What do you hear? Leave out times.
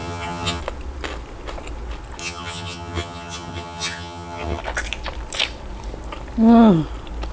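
Close-miked chewing, biting and crunching of food eaten by hand, with many small wet clicks and crackles.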